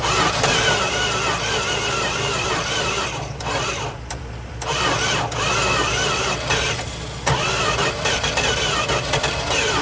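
The starter cranks the engine of a mid-1970s Dodge Dart Sport in long runs, easing briefly around three and a half and six and a half seconds in, and the engine does not settle into an idle. It is starved of fuel through a carburetor the owner calls junk and says is leaking.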